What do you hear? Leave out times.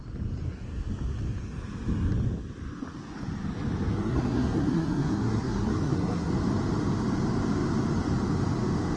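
Strong flow of water rushing through an underground drain shaft, heard from its opening as a loud, steady rush.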